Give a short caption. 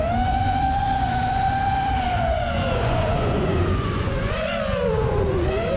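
Racing quadcopter's brushless motors and propellers whining over a low rush of wind, the pitch wavering and dipping and recovering with the throttle.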